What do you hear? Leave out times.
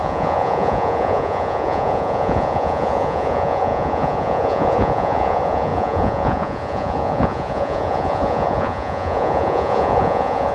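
Passenger train running at speed on elevated track, heard from an open window of the coach: a steady rush of wheel and rail noise with some clickety-clack.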